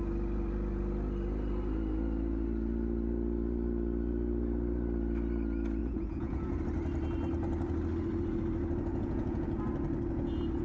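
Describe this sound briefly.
Kawasaki Z900's inline-four engine with an aftermarket exhaust, running steadily at low revs.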